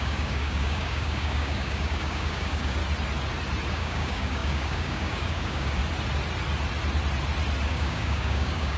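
Steady rain falling as an even hiss, with a constant low rumble underneath.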